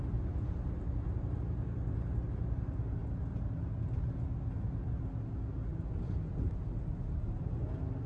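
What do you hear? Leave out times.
City bus engine and road noise heard from inside the passenger cabin while driving.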